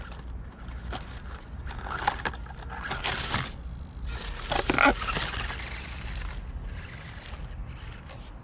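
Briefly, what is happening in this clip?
ECX Barrage 1/24-scale RC crawler truck working over rocks and dry leaves: a string of small clicks, knocks and scrapes over a steady low rumble.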